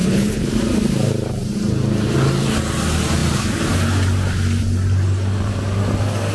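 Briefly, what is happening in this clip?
City road traffic: car and motorcycle engines passing close by, their pitches rising and falling.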